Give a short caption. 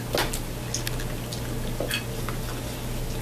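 Scattered clinks and scrapes of a fork against a plate.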